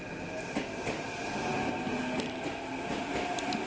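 Electric commuter train running along the platform track, getting louder as it comes close. Its motors give a steady hum from about halfway through, with wheel clatter and a few sharp clicks from the rails.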